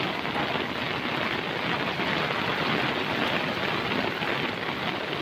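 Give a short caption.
Muddy flash-flood water rushing and churning through a swollen stream channel: a loud, steady, unbroken noise of fast-moving water.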